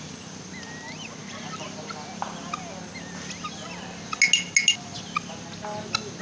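A large fowl calling: a quick run of four loud, harsh notes about four seconds in. Faint chirps of small birds are heard around it.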